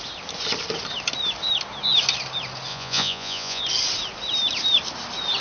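Young chickens cheeping in quick, short, falling peeps, with wings flapping and a few brief rustles among them.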